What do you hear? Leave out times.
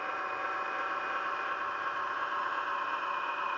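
HO scale model of a BNSF SD9 diesel locomotive running slowly with a train of hopper cars, giving a steady diesel engine sound whose tones drift slightly in pitch, growing a little louder as it comes nearer.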